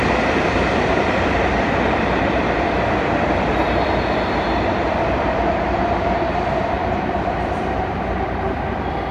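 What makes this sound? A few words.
freight train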